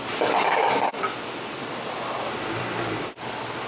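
Hookah being drawn on through its hose: the water in the base bubbles for about half a second early in the draw, followed by a soft, steady hiss of the inhale.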